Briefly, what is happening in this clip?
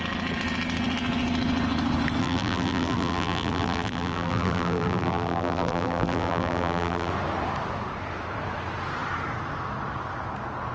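Motor vehicle noise.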